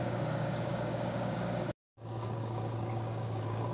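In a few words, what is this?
diesel engine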